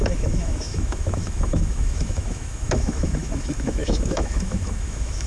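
Scattered knocks and clatter of gear being handled aboard a plastic fishing kayak, the sharpest a little past the middle, over a low rumble of wind on the microphone.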